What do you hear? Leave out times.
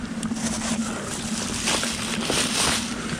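Scattered knocks and rustling from gear being handled, over a steady low hum.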